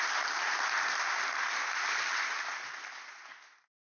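Audience applauding. The clapping dies down a few seconds in and then cuts off suddenly.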